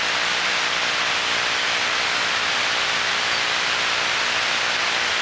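Steady hiss from a trail camera's microphone, with no distinct sounds over it.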